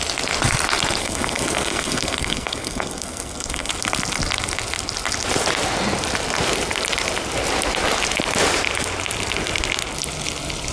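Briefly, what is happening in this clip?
Small twig fire burning over an open can of tuna in oil, crackling with frequent, irregular sharp pops.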